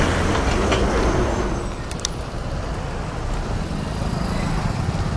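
A bus passing close alongside, its engine rumble and rush loudest at the start and fading over about two seconds, then steady road traffic noise.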